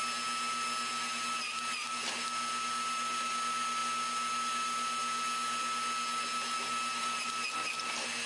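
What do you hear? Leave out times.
A steady electric motor whine over a low hum from a running power hammer, with no distinct hammer blows.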